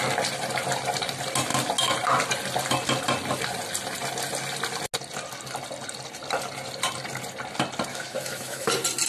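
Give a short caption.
A metal spatula stirring thick curry in an aluminium pressure cooker, scraping and knocking irregularly against the pot's sides and rim over a steady low hum.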